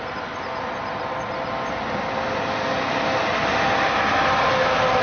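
A train approaching along the track and passing close by, growing steadily louder, with a few steady tones over the rushing noise.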